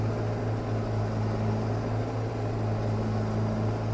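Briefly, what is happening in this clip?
John Deere tractor's diesel engine running at a steady speed under load while spreading fertilizer, heard from inside the cab as a constant low drone.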